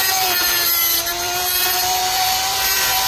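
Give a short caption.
Die grinder with a cutoff wheel running at a steady high whine while grinding down metal threaded inserts that stick up from a wooden shelf. Its pitch sags under load.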